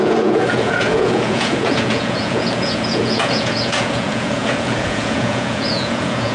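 Wildlife documentary soundtrack with no narration: a low call lasting about half a second at the start, then faint high bird chirps and a few sharp clicks.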